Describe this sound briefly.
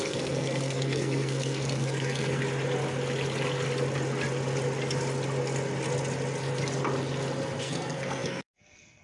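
Electric water pump motor running with a steady hum while water runs from a tap into a washbasin.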